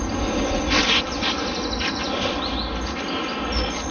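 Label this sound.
birds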